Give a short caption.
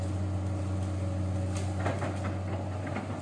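Komatsu PC200 hydraulic excavator's diesel engine running steadily under load as the machine pushes through brush.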